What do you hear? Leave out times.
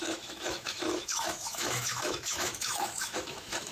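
Close-up crunching of clear hard ice: teeth biting off pieces of a thin ice sheet in a rapid run of sharp cracks and crunches.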